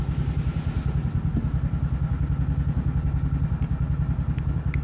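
A motorcycle engine idling with a steady, evenly pulsing low throb. A few light metallic clicks come near the end.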